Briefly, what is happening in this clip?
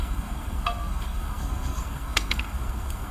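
Outdoor ambience.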